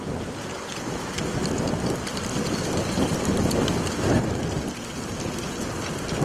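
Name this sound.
street ambience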